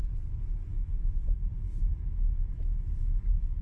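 Steady low rumble of a car driving on a snow-covered road, heard from inside the cabin.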